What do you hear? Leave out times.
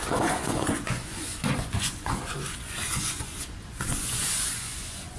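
Printed packaging rustling and crackling as hands handle it and smooth it flat on a table: irregular crackles.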